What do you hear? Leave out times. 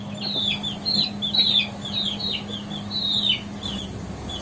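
Birds chirping: many short, high, falling chirps in quick runs.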